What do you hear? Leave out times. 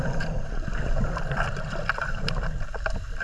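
Underwater sound from a submerged camera: a muffled, low rushing of water with many scattered faint clicks and crackles.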